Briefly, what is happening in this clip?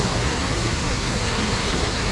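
Steady ambience of a busy railway station concourse: a continuous wash of distant crowd voices and movement.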